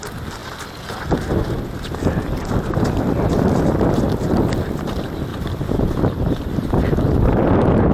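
Footsteps on a snow-covered path with wind noise on the action camera's microphone, the wind rising louder over the last two seconds.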